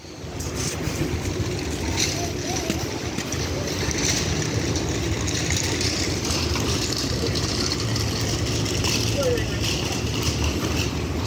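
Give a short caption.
A police cruiser idling: a steady low rumble with a light hiss over it.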